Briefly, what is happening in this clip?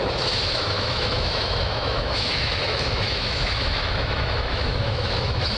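Skateboard wheels rolling and carving on a wooden mini ramp, heard as a steady noisy rumble with a few faint knocks.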